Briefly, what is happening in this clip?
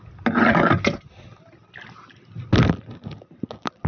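Shallow seawater splashing and sloshing in irregular bursts.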